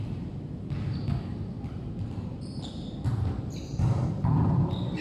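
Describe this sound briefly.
Volleyball thuds and bounces on a wooden sports-hall floor, with short shoe squeaks and faint players' voices, all echoing in the large hall.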